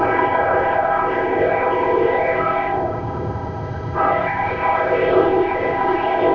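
Diesel locomotive air horn sounding two long blasts of about three seconds each, a chord of several notes, as the train approaches. This is the grade-crossing warning.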